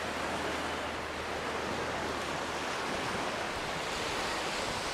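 Steady wash of ocean surf on the shore, mixed with wind on an unshielded camera microphone.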